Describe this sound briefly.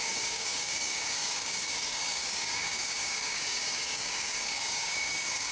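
Ilyushin Il-76T's four Soloviev D-30KP turbofans whining steadily as the freighter taxis close past and away, with several piercing steady tones over the jet roar.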